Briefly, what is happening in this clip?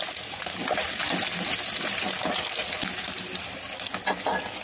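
Hot oil sizzling in a kadhai.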